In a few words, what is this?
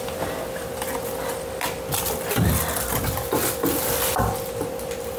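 kitchenware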